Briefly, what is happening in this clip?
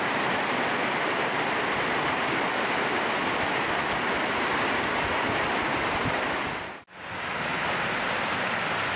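Mountain stream running over rocks and shallow rapids, a steady rush of water.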